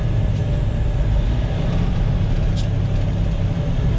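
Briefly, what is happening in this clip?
Caterpillar C13 diesel engine of a Kenworth T800 dump truck, heard from inside the cab while driving: a steady low drone whose pitch shifts several times as the truck pulls through its gears.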